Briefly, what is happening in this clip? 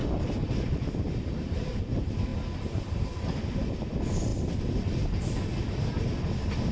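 Passenger train running at speed, heard from on board: a steady loud rumble of wheels on rails with many quick clicks over rail joints.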